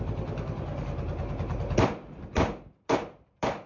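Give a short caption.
Semi-automatic pistols firing in a string of short clips.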